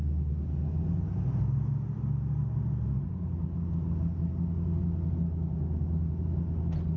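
Fox-body 1993 Mustang GT's 5.0 V8, built with a B303 cam and GT40 heads and breathing through BBK headers, an off-road H-pipe and Magnaflow Competition exhaust, running as the car creeps through a parking garage. The low exhaust note holds steady, swelling a little about two seconds in.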